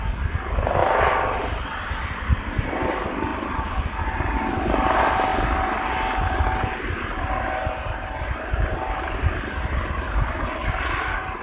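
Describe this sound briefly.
Eurocopter Dauphin police helicopter with a fenestron tail rotor in flight.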